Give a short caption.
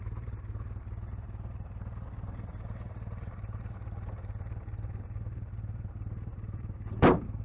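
1956 Jeep CJ5's Willys Hurricane F-head four-cylinder engine idling steadily as it warms up after a cold start.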